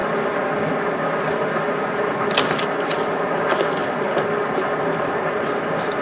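A steady machine-like hum made of several steady tones, with a sharp click about two seconds in and a fainter one a little later; near the end a louder hiss of noise comes in.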